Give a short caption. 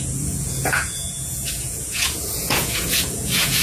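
Sparse metal clicks and knocks of a wrench working the grille bolts of a WWII Willys MB / Ford GPW Jeep: about half a dozen at uneven spacing.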